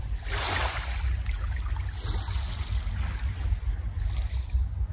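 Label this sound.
waves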